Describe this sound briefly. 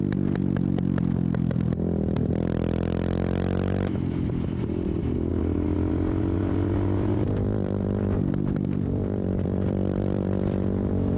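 Motorcycle engine running at road speed with wind noise over it, its pitch climbing and falling several times as the bike speeds up and eases off.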